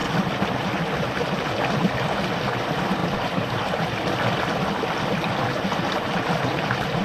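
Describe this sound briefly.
Stream water flowing and trickling steadily.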